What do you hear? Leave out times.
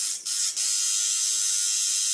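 Coil liner tattoo machine with eight-wrap coils running steadily off a 12-volt power supply, a loud, even, high-pitched buzz.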